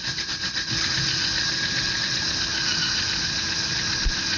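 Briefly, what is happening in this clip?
LEGO Technic electric motors and gear trains whining steadily as a six-wheeled articulated LEGO car drives, with a few sharp plastic knocks.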